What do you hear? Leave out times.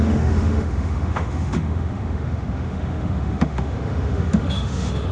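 Steady road-traffic noise.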